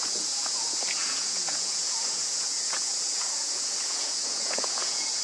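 Steady high-pitched insect chorus, with one brief sharp squeak just after the start and a few faint ticks and rustles later on.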